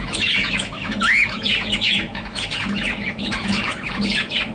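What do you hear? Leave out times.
Caged cockatiel chirping and squawking in a run of short calls.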